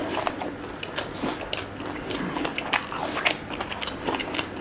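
A person chewing and biting fried food close to the microphone, with irregular sharp crunches.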